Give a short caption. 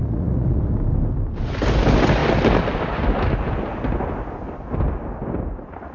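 Thunder.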